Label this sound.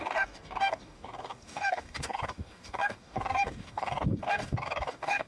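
poultry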